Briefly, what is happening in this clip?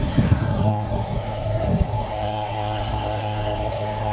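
Radio-controlled biplane's propeller engine running at high throttle as the plane takes off and climbs.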